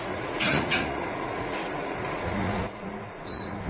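Induction cooktop humming steadily under a pot of simmering milk, with two sharp clicks a little under a second in and a short high beep near the end. A deeper hum joins about halfway through.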